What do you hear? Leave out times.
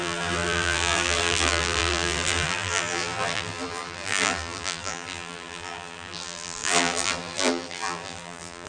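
Scattered sharp clicks and knocks from wire connectors and metal panel parts being handled inside an air conditioner's outdoor unit.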